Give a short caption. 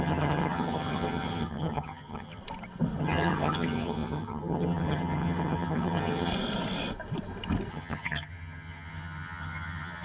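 Scuba diver breathing through an Atomic regulator underwater.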